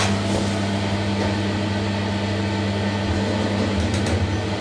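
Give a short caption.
A 2011 SMW machine-room-less traction elevator car travelling between floors: a steady low hum with an airy rush.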